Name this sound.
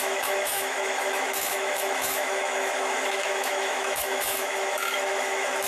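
ratchet wrench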